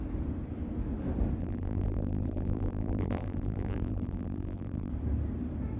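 London Underground District line S7 Stock train running, heard from inside the carriage: a steady low rumble and drone of wheels on rails and traction equipment, with a brief louder rush of rail noise about three seconds in.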